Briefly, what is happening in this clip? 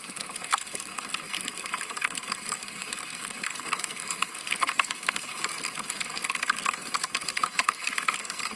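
Wood fire in a fireplace crackling: a dense, steady patter of small pops and snaps from burning logs.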